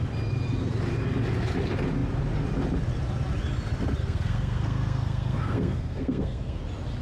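Steady low rumble of street traffic, mostly motorbikes, with a few short knocks about five and a half seconds in.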